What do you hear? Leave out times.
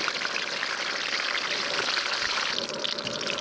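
Pre-made fries sizzling steadily in hot canola oil in a pan, with scattered small pops and crackles.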